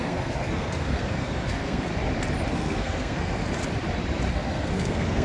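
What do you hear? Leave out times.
City street ambience: a steady low rumble of passing traffic.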